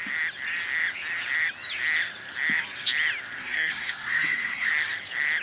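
Male raucous toad giving its mating call: short hoarse croaks repeated about twice a second.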